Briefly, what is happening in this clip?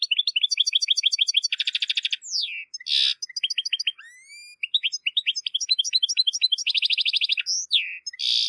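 European goldfinch singing: long runs of rapid twittering trills and quick rising notes, in phrases broken by a few short pauses.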